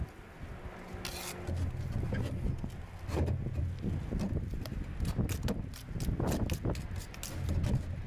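Bricklayer's steel trowel scraping and knocking against a mortar board: a short scrape about a second in, then a run of quick clicks and taps in the second half.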